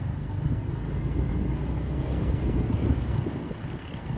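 Small motorcycles running at riding speed, heard from one of the moving bikes, with a steady low rumble.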